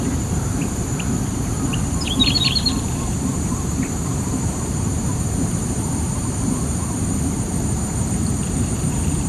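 Insects drone steadily at a high pitch over a low background rumble. A short, quick run of bird chirps comes about two and a half seconds in.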